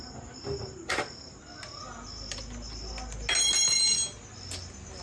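Metal tools clinking against a motorcycle's battery-compartment hardware: one sharp click about a second in, then a bright metallic jangle lasting under a second past the middle. Crickets chirp steadily underneath.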